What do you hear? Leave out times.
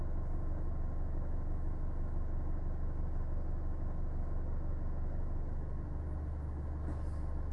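Steady low rumble of a bus heard from inside the passenger saloon as it drives.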